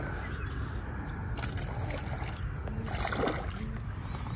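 Hooked fish splashing at the pond surface as it is reeled in: two brief splashes, one about one and a half seconds in and a louder one around three seconds in.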